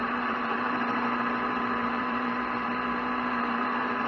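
Metal lathe running without cutting: a steady machine hum with a few fixed tones over a wash of motor and gear noise.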